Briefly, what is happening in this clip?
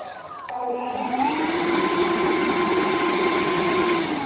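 Two cordless handheld vacuum cleaners, a Silvercrest wet & dry and a smaller cylindrical one, switched on in turn.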